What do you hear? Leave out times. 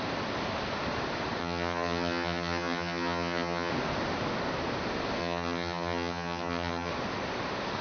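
Steady rush of ocean surf, waves breaking and washing without let-up.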